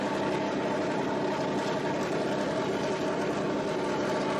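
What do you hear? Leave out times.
Mercedes Formula 1 car's 1.6-litre turbocharged hybrid V6 idling steadily while the car stands still.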